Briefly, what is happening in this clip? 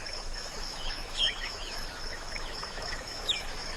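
SLR camera shutter firing a few times against quiet open-air background.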